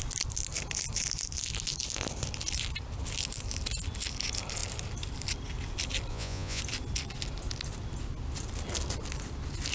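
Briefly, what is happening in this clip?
A soybean pod being worked open between the fingers close to the microphone.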